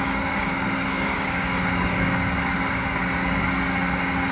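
Steady drone of the engines of a giant rubber-tyred girder gantry carrier as it travels slowly carrying a 40 m concrete box girder, an even low hum with no change in pitch.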